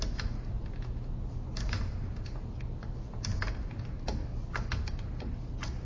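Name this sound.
wrench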